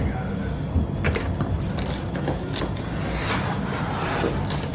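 Flat-pack cardboard boxes being handled and shifted on a wooden floor: a dense run of irregular clicks and rustles that starts about a second in.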